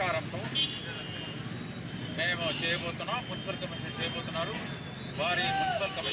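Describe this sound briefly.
A man speaking continuously to the press, over steady background traffic noise.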